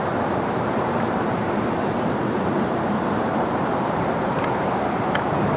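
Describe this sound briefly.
Outdoor field ambience: a steady low rumble.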